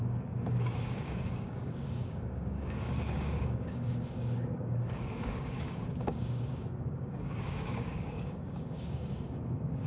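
A motor or engine running steadily with a low hum, with patches of hiss coming and going every second or two.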